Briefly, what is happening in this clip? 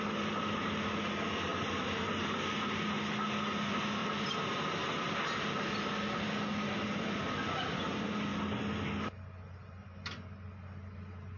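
Loud, steady mechanical drone with a constant low hum and a higher whine, like heavy machinery running.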